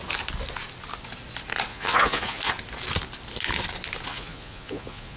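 A paperback picture book being handled, its pages rustling and crinkling, with a scattering of short sharp clicks and taps, busiest between about a half and four seconds in.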